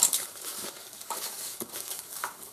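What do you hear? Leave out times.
Rustling and handling noise as camp cooking gear is packed into a cooking pot.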